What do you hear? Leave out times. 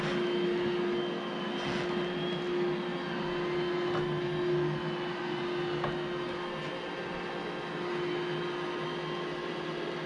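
iRobot Roomba j7 robot vacuum running, a steady hum under a higher motor whine, with a few sharp knocks along the way.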